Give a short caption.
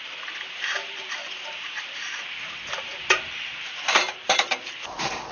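Hand tools and metal parts being handled: scattered light clicks and clinks over a steady hiss.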